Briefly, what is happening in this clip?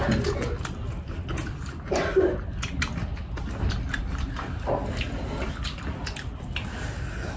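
People chewing and crunching singju, a Manipuri salad of raw leafy greens and fried pieces, in a run of irregular crisp crunches and clicks, with fingers picking food from a steel plate.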